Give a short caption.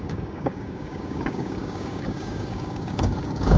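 A few light knocks and clicks as a lobster pot is handled against the side of a small dinghy, over a steady background of water and boat noise.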